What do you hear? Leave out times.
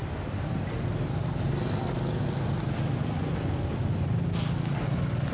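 Steady low rumble of motor-vehicle engines and road traffic.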